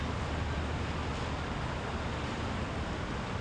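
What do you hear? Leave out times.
Steady rush of wind on the microphone and waves at a sea inlet, with boat engines running underneath.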